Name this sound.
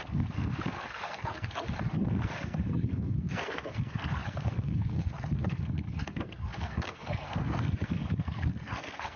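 water splashing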